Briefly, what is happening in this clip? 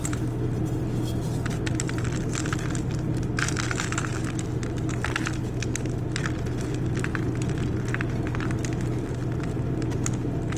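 Flower-shaped blocks of pale blue gym chalk being crushed and crumbled by hand.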